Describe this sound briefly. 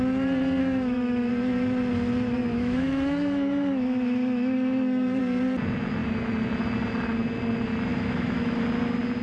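TBS Discovery Pro quadcopter's electric motors and propellers buzzing.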